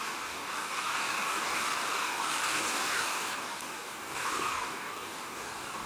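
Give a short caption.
Sea waves washing onto a shore.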